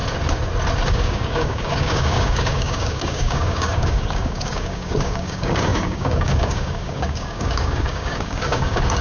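Rebar being hand-tied with pliers and tie wire: scattered irregular metallic clicks and knocks as the wire is twisted at the bar crossings and the steel bars clink under the workers' boots, over a low rumble.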